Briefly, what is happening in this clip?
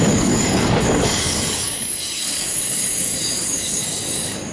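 Double-stack intermodal freight train rolling past close by: a steady rumble and clatter of steel wheels on rail.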